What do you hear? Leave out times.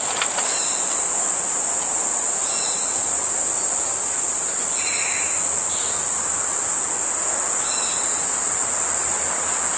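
Steady, high-pitched drone of an insect chorus.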